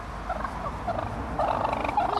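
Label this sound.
turkey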